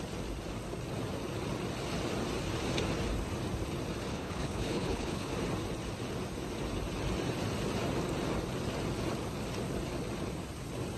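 Torrential rain pouring down in a steady, even rush.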